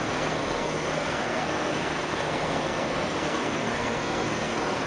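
A 60-inch Campbell vertical CNC grinder running, its wheel grinding a workpiece on the table under a spray of coolant: a loud, steady noise with no breaks.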